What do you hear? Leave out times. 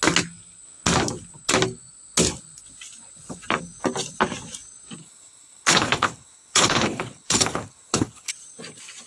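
Machete chopping and splitting green bamboo poles: irregular sharp whacks and cracks, some longer and crackling as the bamboo splits, in runs with short pauses between them. A faint steady high whine runs underneath.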